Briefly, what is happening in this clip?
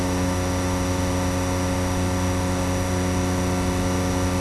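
Steady electrical hum with a buzz of even overtones, unchanging in pitch, over a light hiss: the noise floor of an analog FPV goggle video recording.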